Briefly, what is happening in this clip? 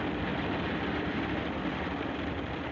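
Kärcher rollover car wash running over the car, its rotating brushes and water spray heard from inside the car cabin as a steady, muffled rushing noise with a low rumble.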